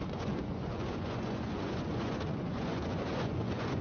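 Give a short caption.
Controlled demolition of a brick high-rise heard in reverse.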